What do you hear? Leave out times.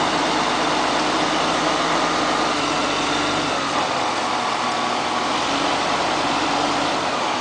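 Heavy boatyard machinery's engine running steadily.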